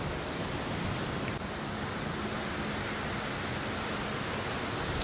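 Steady, even hiss with a faint low hum under it, beginning abruptly at the start.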